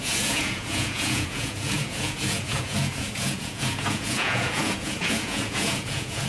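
A hand tool rubbed back and forth on the end of a painted wooden yard, in regular strokes about two a second, with a sharper knock about five seconds in.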